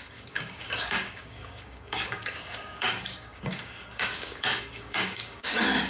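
Metal spoons and forks clinking and scraping against ceramic plates as several people eat noodles: scattered sharp clicks, one or two a second. A longer, louder sound near the end.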